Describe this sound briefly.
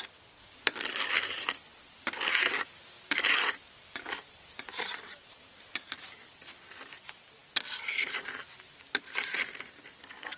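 A plastic spreader scraping and rasping across solar panel glass in about a dozen short strokes, spreading a thick coat of polyurethane.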